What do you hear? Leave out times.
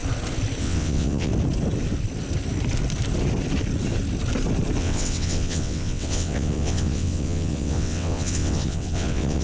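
Kona Honzo ST hardtail mountain bike ridden along dirt singletrack: wind rushing over the action camera's microphone, tyres running on dirt, and the bike clattering and rattling over rough ground throughout.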